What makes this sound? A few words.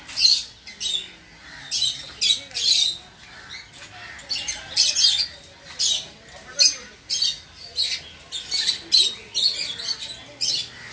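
parrot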